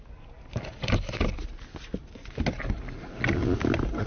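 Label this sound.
handling noise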